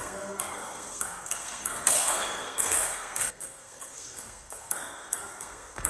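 Celluloid-type table tennis ball being hit back and forth, sharp ticks off bats and table in a fast rally, then a short lull and a few more hits near the end as the next point starts.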